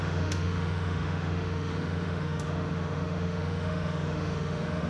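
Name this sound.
machine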